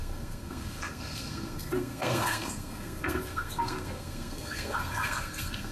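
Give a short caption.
Water sloshing in a bathtub as a person climbs in and sits down.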